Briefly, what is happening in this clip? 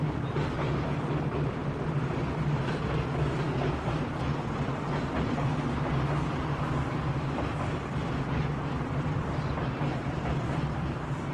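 Freight train wagons rolling across a low rail bridge, with a steady low rumble and a rapid, uneven clatter of wheels clicking over the rail joints.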